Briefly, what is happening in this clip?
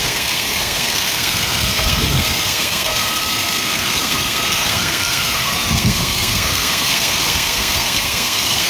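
Heavy rain and hail pelting a concrete rooftop, making a dense, steady hiss, while storm wind gusts buffet the microphone.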